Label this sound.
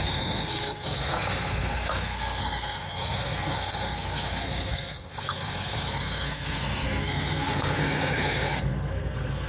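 aerosol spray can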